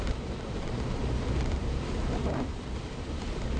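Suzuki Jimny driving slowly along a waterlogged grass lane, heard from inside the cabin. A steady low engine and tyre rumble runs under the hiss of rain on the body.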